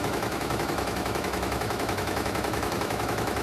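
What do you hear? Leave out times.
CNY E900 computerized embroidery machine stitching at speed: a steady, rapid clatter of needle strokes.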